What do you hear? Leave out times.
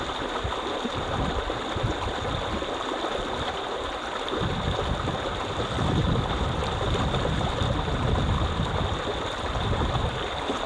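Stream water running steadily over the riverbed.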